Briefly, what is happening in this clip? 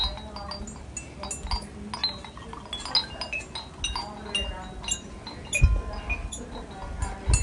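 Hanging wind bells clinking and ringing, many light irregular strikes each with a short ringing tone, with a few soft low rumbles in between.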